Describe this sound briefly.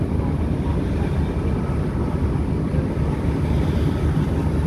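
Star Ferry's engine droning steadily under the rush of wind and water past the open deck.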